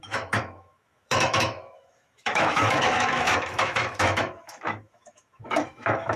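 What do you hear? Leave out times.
Kitchen knife cutting a head of iceberg lettuce on a wooden cutting board: irregular knocks of the blade on the board with the crisp crunch of the leaves.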